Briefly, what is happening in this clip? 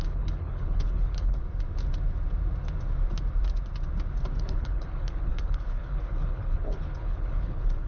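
Inside a car creeping downhill in first gear on a wet, hail-strewn mountain road: a steady low rumble of road and engine, with scattered sharp ticks all through.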